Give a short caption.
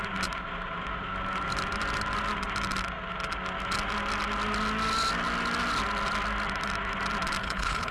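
Rally car's engine heard from inside the cabin under hard driving, its pitch rising and falling again and again as the car accelerates and eases off, with a steady high whine running over it.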